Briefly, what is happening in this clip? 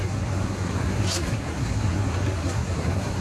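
A Toyota Sequoia's V8 running at crawling speed on a gravel trail as the SUV approaches, its low engine hum growing steadily louder as it nears.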